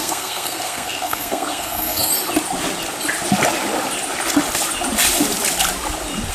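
River water splashing as it is scooped and thrown with a bamboo section over a bathing Asian elephant. A few separate splashes come over the steady trickle of a shallow river.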